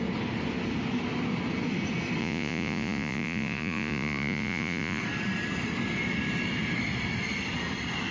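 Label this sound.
freight train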